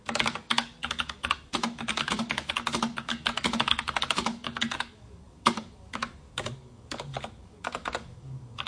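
Logitech MX Mechanical keyboard with low-profile tactile switches being typed on: a fast continuous run of key clicks for about five seconds, then single keys pressed one at a time, each a separate click.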